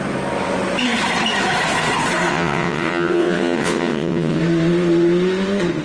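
Rally car engines driven hard on a tarmac stage. A steady engine note gives way abruptly to another car whose revs drop about two and a half seconds in, then climb again in steps through the gears. There is one sharp crack partway through.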